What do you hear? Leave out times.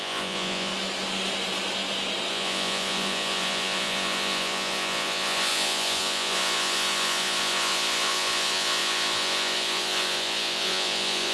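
An electric router cutting a fin-box slot in a foam surfboard blank, running together with a shop vacuum whose hose is held at the cutter to suck up the foam dust.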